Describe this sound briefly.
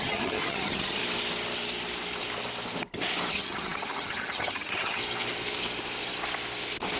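RYOBI electric pressure washer running, its water jet hissing onto the boat's fibreglass deck over a steady pump-motor hum.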